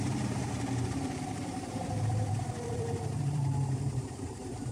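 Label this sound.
washing machine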